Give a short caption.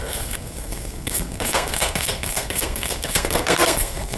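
A deck of oracle cards being shuffled by hand.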